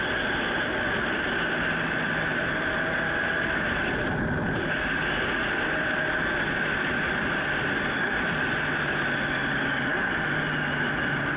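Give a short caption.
Motorcycle riding at city-street speed heard from a bike-mounted action camera: a steady rush of wind and road noise, with a faint engine note underneath that rises slowly now and then.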